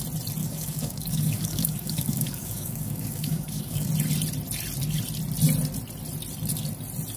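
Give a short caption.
Tap water running into a stainless steel sink and splashing as raw chicken thighs are rubbed and rinsed under the stream.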